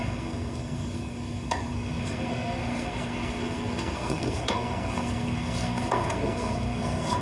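Three sharp metallic clicks, a few seconds apart, as a hand tool knocks against copper refrigerant line at an air-conditioner condenser's service valves, over a steady low hum.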